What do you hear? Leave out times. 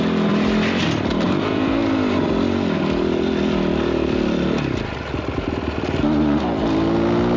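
Dirt bike engine running under way, its pitch rising and falling again and again as the throttle is opened and closed through the gears, over a steady rush of wind noise.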